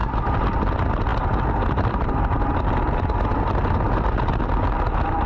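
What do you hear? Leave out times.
Racing kart's two-stroke engine running hard and continuously, its pitch rising and falling slightly as the revs change.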